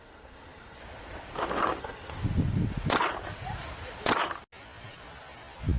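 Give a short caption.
Paintball marker fire.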